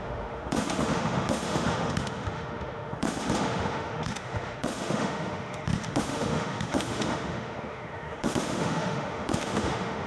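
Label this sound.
fireworks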